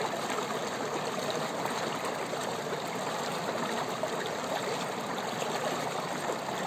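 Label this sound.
stream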